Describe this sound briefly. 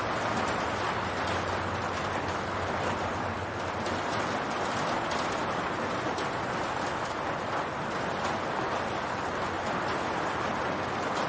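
Steady rain falling on a roof: an even patter with scattered individual drop clicks.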